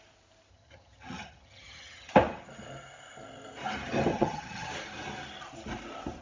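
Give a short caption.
A hand carving tool scraping and shaving along the edge of a wooden dining table in short, irregular strokes, with several sharp knocks.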